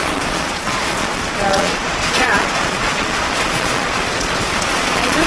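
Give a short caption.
Steady heavy hurricane rain falling on pavement and yard.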